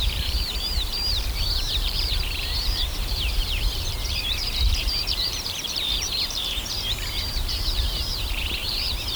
Drents-Friese Wold 3a - Silence#3a